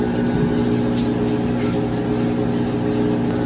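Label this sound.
electrical hum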